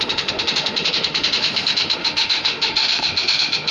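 Small live-steam garden-railway locomotive chuffing as it runs, a quick even beat of hissing exhaust puffs, about eight a second, growing louder over the first second.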